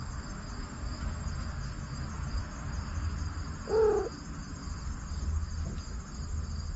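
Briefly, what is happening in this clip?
Steady high insect trilling over a low rumble.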